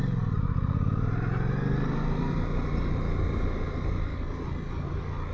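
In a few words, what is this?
motorcycle engine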